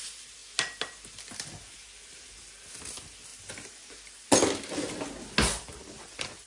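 Plastic food pouch crinkling and rustling as it is handled, with a few light clicks and knocks around the worktop, louder rustling about four seconds in.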